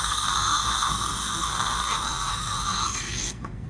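Slow-speed dental implant surgical handpiece drilling into the jawbone without water irrigation: a steady high whine made of several pitches. It cuts off about three seconds in.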